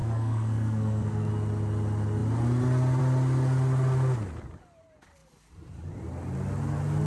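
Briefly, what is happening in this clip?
Airboat engine and propeller running at speed, a loud steady drone.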